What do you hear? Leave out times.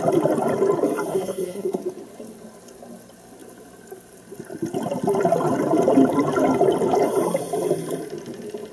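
Sea water sounds.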